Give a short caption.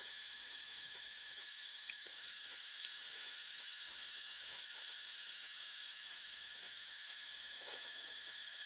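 Insect chorus, likely cicadas, giving a steady high-pitched whine without a break.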